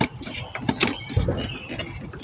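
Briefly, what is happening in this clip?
Irregular light clicks and ticks of a small screw being started by hand into a plastic tail light housing.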